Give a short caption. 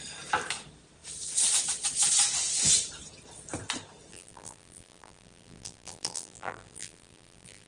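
A seasoning shaker being shaken over a whole raw tilapia on a plate.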